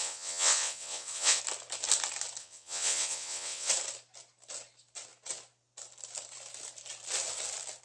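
Thin clear plastic packaging bag crinkling and rustling in the hands as a canvas cosmetic pouch is pulled out of it, in irregular bursts that stop about a second before the end.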